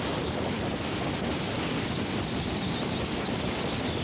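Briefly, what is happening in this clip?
Steady rush of wind on the microphone of a camera carried on a moving ride, with road and vehicle noise mixed in underneath.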